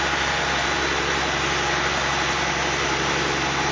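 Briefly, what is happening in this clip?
Boat engine running steadily under way: a constant drone with a loud hiss of wind and water over it. The drone's pitch and tone change abruptly a few times.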